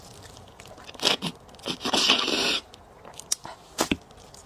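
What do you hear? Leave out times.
Close-miked mouth sounds of eating bone marrow.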